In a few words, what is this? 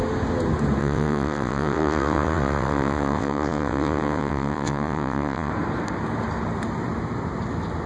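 road traffic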